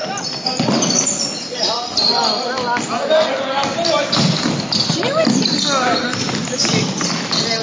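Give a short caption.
Basketball being dribbled on a wooden gym court during a game, with short high squeaks of sneakers as players run.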